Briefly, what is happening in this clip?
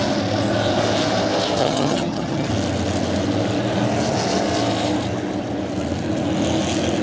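A field of NASCAR Cup Series cars' V8 engines running together at low speed, a loud, steady drone of many engines at once.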